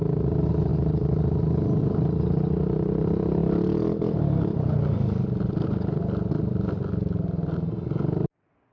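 Motorcycle engine running loud and close at a steady pitch, the tone changing about three and a half seconds in. It cuts off suddenly near the end, leaving only a faint hiss.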